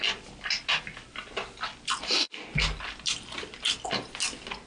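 Close-miked chewing of a mouthful of food: a string of short, crisp crunches, about two a second, with a brief pause about halfway through.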